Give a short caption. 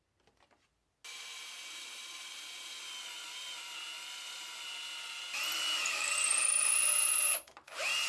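Cordless drill/driver running in several bursts as screws are driven through a metal caster mounting bracket into an oak leg.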